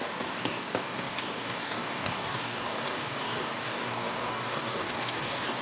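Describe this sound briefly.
Metal fork stirring pancake batter in a stainless steel mixing bowl.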